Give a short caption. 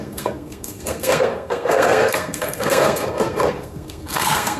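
Clear plastic packaging crinkling and rustling in irregular bursts as small toy accessories are worked out of it by hand.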